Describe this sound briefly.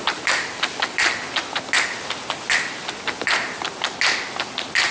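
Footsteps of several people walking on a hard floor: sharp shoe taps.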